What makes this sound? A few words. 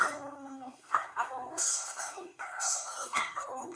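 dog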